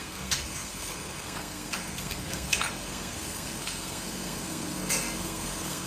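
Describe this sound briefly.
Metal parts clinking and clattering against one another over a steady hiss of workshop noise.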